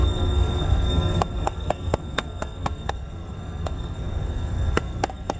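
Heavy compressor machinery running with a deep rumble and a steady high whine. The whine cuts off about one and a half seconds in, and sharp metallic clicks then come about four a second, with a pause midway.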